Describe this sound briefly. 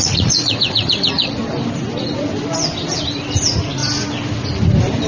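Yellow-fronted canary singing energetically.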